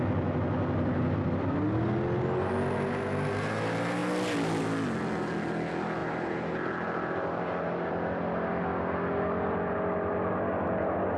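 HDT Commodore drag car and a second drag car launching down the strip at full throttle. Their engine notes climb in pitch, drop sharply at a gear change about four seconds in, then run on at high revs.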